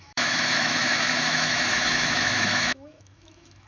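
A loud, steady rushing noise with a low hum under it, lasting about two and a half seconds and cutting in and out abruptly.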